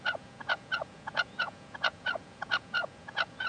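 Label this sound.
partridge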